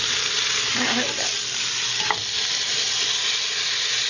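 Beef shanks searing in hot olive oil in a pot on high heat: a steady, loud sizzle, with one light click about two seconds in.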